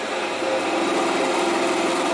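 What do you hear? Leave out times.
A 7-inch horizontal metal-cutting band saw running, its blade sawing through a rectangular steel tube.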